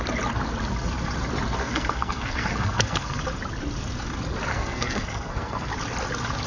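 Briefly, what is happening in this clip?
Steady trickle of running water in an outdoor pool.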